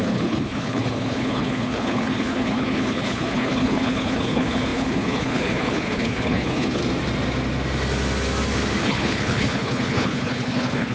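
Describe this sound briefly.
KiHa 47 diesel railcar's engine idling steadily while the train stands in the station.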